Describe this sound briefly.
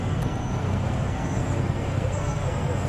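Steady low engine rumble with road noise.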